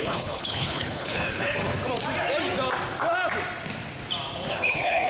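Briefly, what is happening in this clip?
Basketball game on a hardwood gym floor: the ball bouncing and players' sneakers squeaking in short high chirps, with players' voices and shouts throughout, all echoing in a large hall.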